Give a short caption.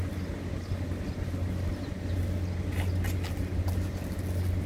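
Steady low engine drone, with a few short clicks and knocks.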